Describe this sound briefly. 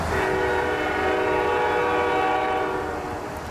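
Nathan K5LA air horn on an approaching EMD SD40T-2 locomotive sounding the grade-crossing signal: long, long, short, long.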